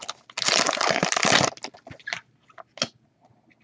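Foil trading-card pack wrapper crinkling as it is torn open and handled: a dense crackle lasting about a second, then a few light ticks as the cards are handled.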